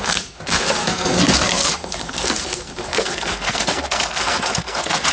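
Plastic wrap and foam packing crinkling and rubbing as an inverter is handled in its cardboard box, played back sped up as a rapid, chattering run of crackles and clicks.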